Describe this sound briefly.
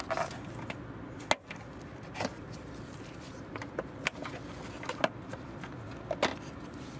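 Irregular sharp plastic clicks and small metal tool ticks as push-clip plugs are pried out of a plastic engine-bay cover with a small flat-head screwdriver, over a steady outdoor background hum.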